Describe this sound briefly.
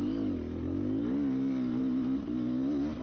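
Enduro motorcycle engine revving up and down as the throttle is worked on a rough trail, with the engine note rising and falling constantly. A few times the engine briefly drops off as the throttle is shut.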